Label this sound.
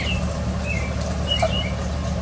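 bird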